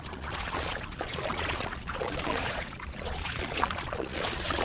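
A hooked bream (bakoko) splashing and thrashing in shallow seawater as it is pulled toward shore, with water sloshing and trickling in irregular splashes.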